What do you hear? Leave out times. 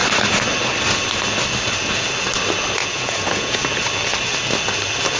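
A sheet of paper being folded and creased by hand: irregular soft crackles and sharp little clicks of the paper.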